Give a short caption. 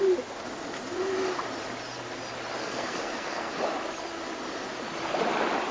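A bird cooing faintly.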